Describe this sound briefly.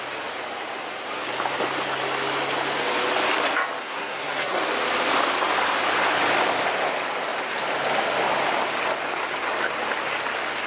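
Toyota 80 Series Land Cruiser's straight-six engine pulling slowly up a rough trail, its note shifting up and down, while the tyres crunch over dirt, mud and snow. It grows louder as the truck comes up close and passes.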